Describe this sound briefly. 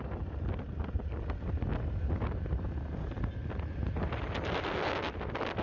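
Road traffic going by on an expressway, several vehicles passing in swells of noise.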